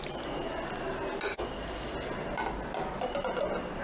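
A thick paneer marinade being mixed in a ceramic bowl, with a few scattered sharp clinks. Near the end comes a quick run of china clinks as a ceramic plate is laid over the bowl as a lid.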